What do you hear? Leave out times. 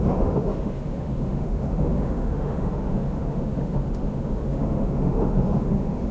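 Thunder rumbling on and off in long rolls that swell and fade several times, over the steady sound of rain.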